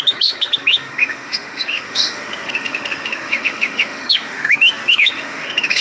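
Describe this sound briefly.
Black-crested bulbul singing a fast, busy run of short, high chirping notes, many in quick succession with only brief pauses.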